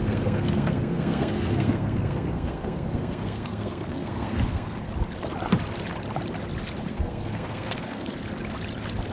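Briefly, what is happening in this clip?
Kayak paddle strokes splashing and dripping in choppy harbour water, with wind buffeting the microphone and irregular sharp splashes and knocks.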